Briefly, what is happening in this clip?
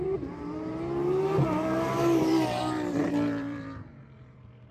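High-performance sports cars accelerating hard one after another as they pull away, including a McLaren. The engines rev up and drop in pitch again and again through gear changes and passes.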